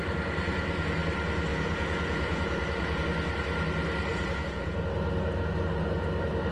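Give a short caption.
Harrison metal-turning lathe running steadily under power, its headstock gears giving a steady whine over a low drone.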